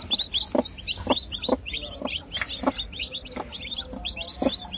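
Newly hatched chicks peeping constantly in quick, high-pitched cheeps, with the brooding hen giving short low clucks about twice a second.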